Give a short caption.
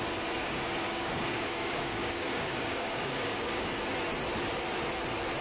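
Drums beaten with sticks and crowd noise from a street procession, overloaded into a dense, steady, distorted din.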